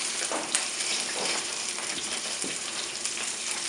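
Curry leaves and turmeric frying in a little hot oil in a pan, a soft steady sizzle, with a few light scrapes and knocks of a wooden spoon stirring them.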